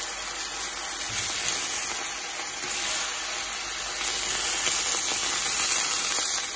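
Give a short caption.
Steak and black pudding sizzling steadily in oil in a cast iron skillet, with a few brief louder moments as tongs move the steak in the pan.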